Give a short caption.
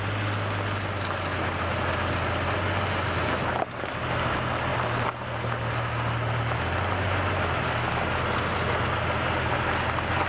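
1998 Jeep Cherokee driving off road on a sandy dirt trail: a steady hiss of the right front tire rolling over sand and grit, over a low engine hum that rises and falls in pitch several times.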